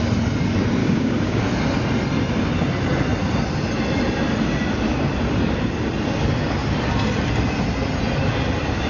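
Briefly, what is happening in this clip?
Double-stack intermodal freight train cars rolling past at close range: a loud, steady rumble of steel wheels on the rails.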